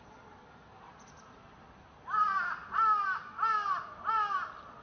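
A bird calls four times in quick, even succession, starting about two seconds in; each call is loud and pitched, rising then falling.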